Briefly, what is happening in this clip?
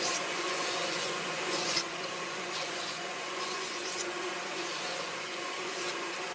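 Thickness planer running with a steady motor hum and hiss while planing narrow wood strips.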